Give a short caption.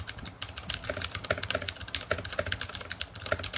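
Mechanical keyboard being typed on fast and continuously, a dense run of keystrokes with a deep thock under a click.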